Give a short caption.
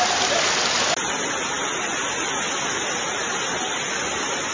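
Floodwater rushing down a street in heavy rain: a steady, loud wash of flowing water and rain.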